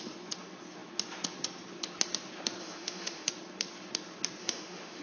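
Chalk tapping and clicking on a blackboard as it writes: a string of sharp, irregular taps, one to three a second, over a faint steady room hum.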